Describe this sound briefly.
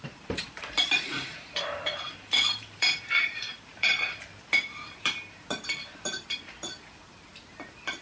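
Metal fork and spoon clinking and scraping against a plate as food is scooped up and eaten.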